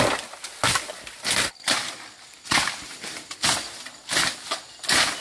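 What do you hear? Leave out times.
A hand tool chopping and cutting brush.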